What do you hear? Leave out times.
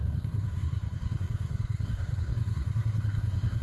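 Triumph Bonneville T120's 1200 cc parallel-twin engine idling steadily, with an even low rumble.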